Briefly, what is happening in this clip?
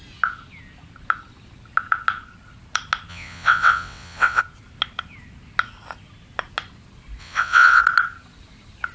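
Carved wooden frog guiro scraped with its stick along the ridged back, giving short rasping croaks: rapid clicks that ring at one hollow pitch.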